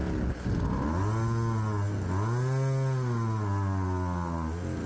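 Small two-stroke brush cutter engine running just after a pull start, speeding up and slowing down twice before cutting out near the end. It runs a little unevenly; the seller says a slight fuel adjustment at the carburettor would make it run smoothly.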